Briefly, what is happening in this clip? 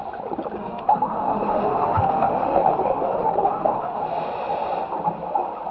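Scuba diver breathing through a regulator underwater.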